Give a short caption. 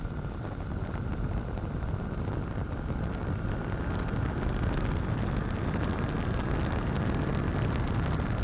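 Honda Shadow Aero 750 V-twin motorcycle engine running under way, mixed with wind rush on the microphone.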